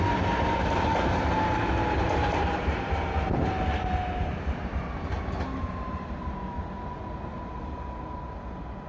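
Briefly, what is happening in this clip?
Koleje Dolnośląskie electric multiple unit running past and slowing into the station.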